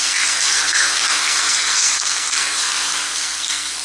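Audience applauding, the clapping thinning out and fading away toward the end, over a faint steady hum.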